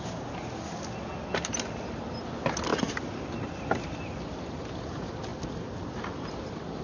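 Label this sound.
ladder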